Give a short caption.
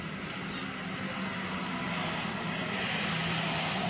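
Subaru Impreza rally car's turbocharged flat-four engine running hard at speed, growing louder as it approaches.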